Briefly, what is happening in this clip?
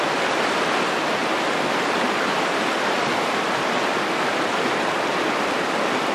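Creek water rushing over rocks, close by.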